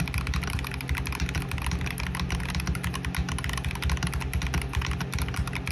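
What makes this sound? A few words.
mechanical keyboard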